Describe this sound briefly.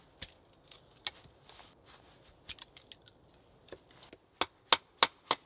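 A string of sharp wooden knocks and clicks from hand work on firewood: split logs knocking together, a knife shaving a stick.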